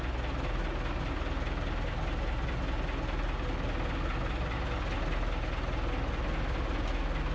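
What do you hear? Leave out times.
Fishing boat's engine running steadily at close range, a loud, even drone that does not change.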